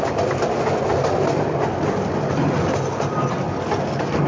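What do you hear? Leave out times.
Open passenger cars of a narrow-gauge mountain railway rolling along the track, with steady running noise and irregular clicks from the wheels over the rails.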